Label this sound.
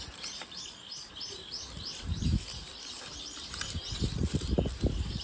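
handling noise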